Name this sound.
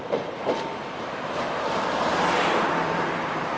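diesel railcar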